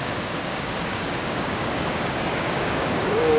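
Steady rushing surf noise on a beach, with a short voiced call about three and a half seconds in; the sound then cuts off suddenly.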